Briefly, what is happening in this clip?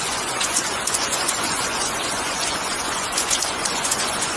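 Steady rain falling, with many individual drops ticking sharply on a hard surface through an even hiss.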